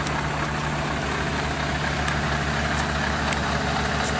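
Heavy diesel truck engine idling steadily with an even low pulse, a few faint clicks over it.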